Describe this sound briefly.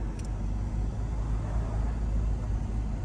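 2022 Corvette Stingray's 6.2-litre V8 running at low cruising speed, heard from the open cockpit with the top down: a steady low rumble mixed with road noise.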